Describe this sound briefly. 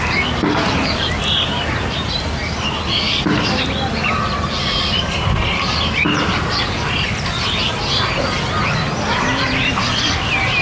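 Small birds chirping and calling continually, with four sharp clicks spread through the stretch.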